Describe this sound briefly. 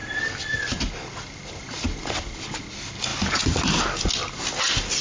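A Bernese mountain dog puppy and a raccoon scuffling together on a tile floor: many irregular clicks and knocks of paws and claws on the tiles.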